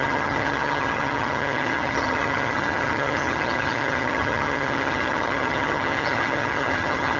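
Electric trolling motor running steadily, pushing the boat slowly: a low hum with a steady high whine over it.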